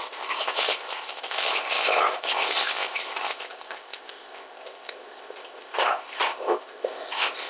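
Heat-sealed plastic bag of model-kit sprues crinkling as it is handled, with light clicks and clatters of the plastic parts inside. The rustling dies down about halfway through, then a few sharp clicks follow.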